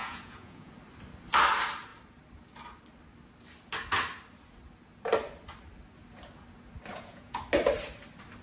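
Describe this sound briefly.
Irregular sharp knocks and clatter of kitchen things being handled and set down on a counter, about a dozen in all, two of them much louder than the rest.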